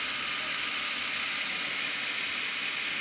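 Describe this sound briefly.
CNC woodworking router with spindle and boring head running, giving a steady high whine over a hiss of machine noise.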